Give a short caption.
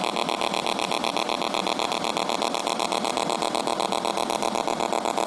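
AC TIG welding arc on aluminum, powered by an HTP Independence 210 AC/DC in AC-DC mix mode.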